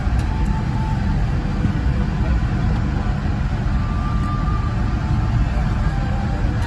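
Steady low rumble of cabin noise inside a Boeing 787 Dreamliner: engine and air-conditioning noise.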